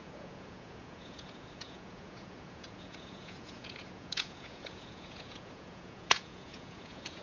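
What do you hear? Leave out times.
Plastic clicks and taps from a Lego revolver being handled, its cylinder and bricks turned and pressed by fingers. The clicks are scattered and irregular.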